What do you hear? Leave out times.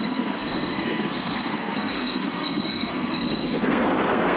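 Wind buffeting the microphone over the running and tyre noise of a two-wheeler riding on wet road.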